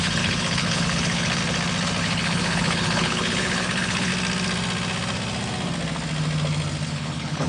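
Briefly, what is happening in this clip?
KL Truck L2E 1500 feed truck running with a steady low hum as it is driven on gravel.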